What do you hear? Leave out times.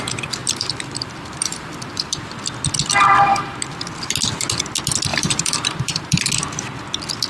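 Typing on a computer keyboard: quick runs of keystroke clicks with short pauses between them.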